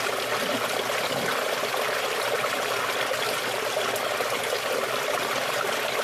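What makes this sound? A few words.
stream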